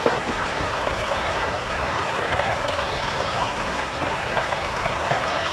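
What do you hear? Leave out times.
Outdoor pond ambience: a steady hiss.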